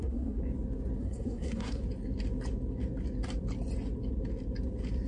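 Eating crispy fried chicken wings: chewing with scattered small crunches and light clicks of handling food, over a steady low hum inside a car cabin.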